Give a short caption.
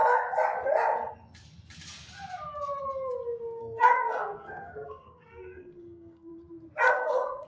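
A dog barking and howling: about six sharp barks, several of them trailing off into long howls that slide down in pitch.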